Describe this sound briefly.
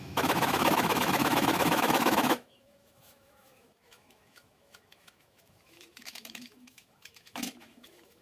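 PVC pipe being rubbed on sandpaper in bursts of rapid scraping.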